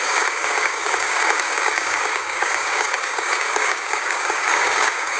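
A large church congregation applauding, a dense, steady clapping that holds at one level throughout.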